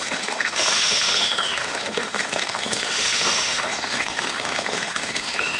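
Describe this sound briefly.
Steady running water trickling into a shallow pool.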